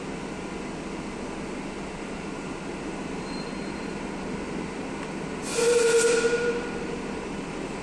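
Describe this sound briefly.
Madrid Metro Serie 5500 electric train humming at the platform.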